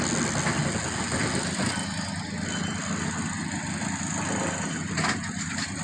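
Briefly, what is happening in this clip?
Hydraulic excavator's diesel engine running steadily while it loads rocky red overburden into a steel dump-truck body, with rocks and earth clattering and crushing into the bed at intervals.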